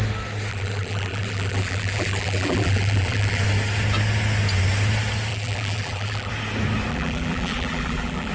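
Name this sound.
heavy machinery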